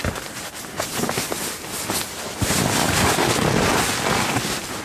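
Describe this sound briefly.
Rustling and crinkling of a down sleeping bag and an air sleeping pad as a person shifts, pulls the bag up and settles his head on the pillow.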